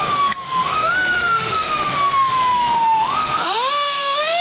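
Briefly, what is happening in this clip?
Fire engine sirens winding up quickly and falling slowly in pitch, over and over, with more than one siren overlapping.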